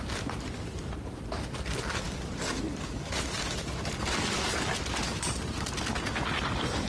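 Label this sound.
rustling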